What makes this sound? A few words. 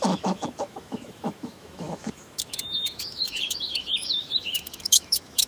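coypu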